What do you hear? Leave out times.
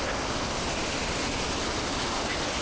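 Waterfall close by: a loud, steady rush of falling water.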